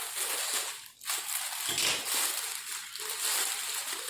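Thin plastic parcel bag crinkling and rustling as it is cut and torn open by hand, with one louder sharp crackle about two seconds in.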